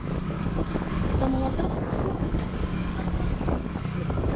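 Steady low rumble of a moving road vehicle heard from on board: engine and road noise, with wind on the microphone.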